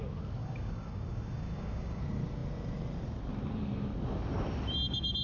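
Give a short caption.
City street traffic: a steady low rumble of engines and tyres.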